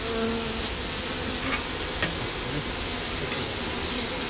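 A crowd of honeybees on the hive's landing board fanning their wings, a steady buzzing hum, with a single tick about two seconds in. The fanning is scenting: the bees spread attractant scent from their Nasanov glands.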